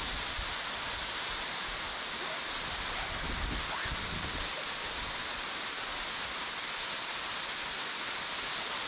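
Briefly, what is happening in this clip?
Steady rush of a tall underground waterfall close by: a dense, even wash of falling water.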